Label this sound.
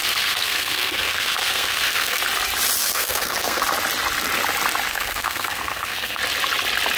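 frying oil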